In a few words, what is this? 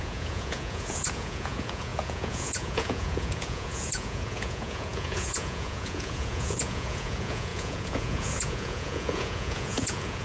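chipmunk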